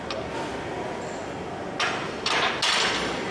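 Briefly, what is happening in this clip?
Steel barbell clanking onto the squat rack's hooks.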